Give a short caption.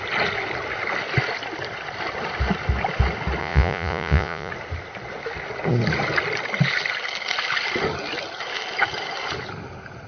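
Underwater camera audio: water sloshing and gurgling around the submerged camera in uneven swishes and faint clicks.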